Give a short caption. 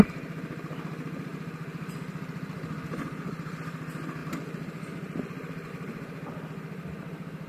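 Go-kart engine idling steadily.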